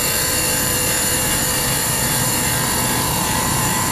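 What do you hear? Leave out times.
Machinery running steadily: a constant drone with several unchanging high-pitched whines over it.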